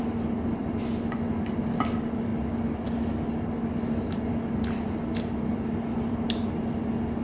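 Eating by hand: scattered soft clicks and smacks of chewing and of fingers pulling cooked steak apart. Under them runs a steady low hum.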